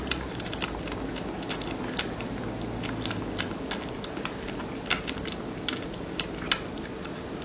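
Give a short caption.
Himalayan kitten suckling milk from a feeding bottle.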